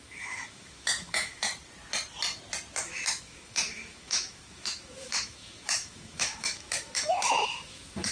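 A run of sharp, irregular clicks, about two or three a second, made close to the microphone, with a brief rising voice sound about seven seconds in.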